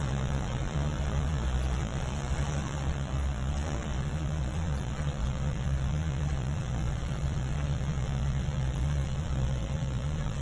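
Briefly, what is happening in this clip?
Steady noise inside a car's cabin while driving on a wet highway in heavy rain: a low engine and road hum under an even wash of tyre spray and rain on the car.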